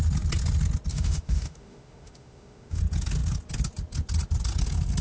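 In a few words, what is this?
keyboard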